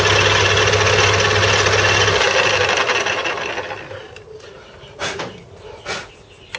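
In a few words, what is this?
metal lathe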